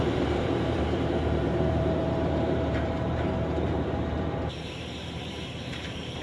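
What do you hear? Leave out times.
Tractor engine running steadily while towing a Vermeer Rancher round baler that is picking up hay.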